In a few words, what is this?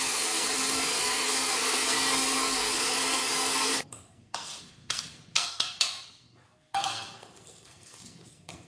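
mixer grinder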